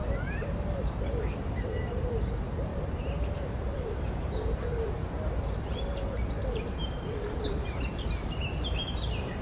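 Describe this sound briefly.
Outdoor birdsong: many short, high chirping calls over a repeated low cooing call, with a steady low rumble underneath.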